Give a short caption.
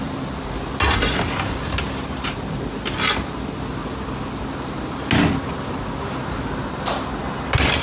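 Chef's knife cutting through the baked dough crust of a perde pilavı. A few scattered sharp clicks and taps sound as the blade meets the metal serving tray.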